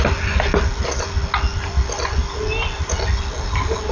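Light, scattered clicks and taps of a circuit board and its component leads being handled during hand soldering, the sharpest about half a second in, over a low rumble and a faint steady hum.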